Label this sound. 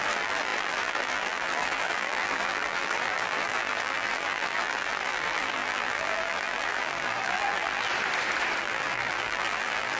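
audience applause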